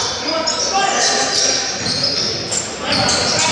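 Basketball being dribbled on a wooden gym floor during play, with the echo of a large sports hall and faint voices in the background.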